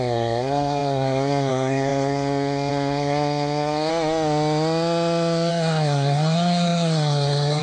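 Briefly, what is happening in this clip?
Stihl MS 500i fuel-injected two-stroke chainsaw running near full throttle through wood, its pitch sagging and recovering as the chain bites under load.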